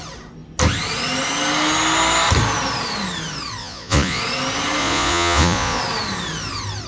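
Denso starter motor from a 2001 Ford Fiesta run on the bench, twice: each time its solenoid clanks in and the motor spins up with a rising whine, then clicks out and coasts down with a falling whine. The freshly repaired solenoid contacts are switching the motor properly.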